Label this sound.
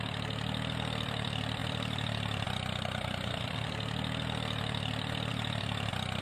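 tractor engine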